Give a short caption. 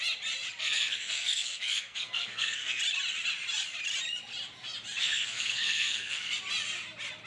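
A dense, continuous chorus of shrill squawks and screeches from many caged birds, parakeets among them. It thins out briefly.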